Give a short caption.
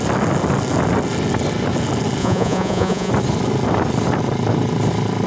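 Motorcycle engines running steadily.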